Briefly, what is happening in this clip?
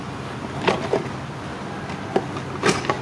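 Scattered sharp clicks and taps.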